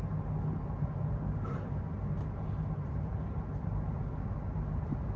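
Train running noise heard from inside the train's rear cab: a steady low hum as the train moves off slowly through the station, with a couple of faint clicks.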